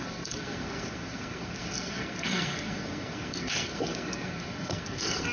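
An Olympic recurve bow being shot outdoors: over quiet background noise, a few sharp clicks and snaps as the arrow is released from a long hold, the sharpest about five seconds in.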